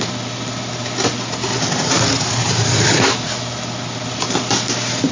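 Knife slitting the packing tape on a cardboard box: a scratchy rasp lasting about a second and a half, ending in a sharp click, then a few light clicks of handling the box near the end.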